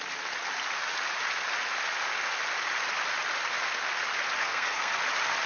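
A very large audience applauding: a dense, steady wash of clapping from thousands of hands.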